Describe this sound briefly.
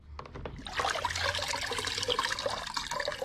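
Water running and splashing into a plastic basin as an Alvey side-cast fishing reel is rinsed of beach sand.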